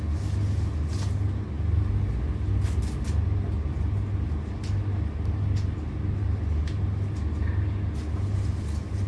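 Steady low rumble throughout, with a few faint clicks and rustles from hands stripping the outer petals off red roses.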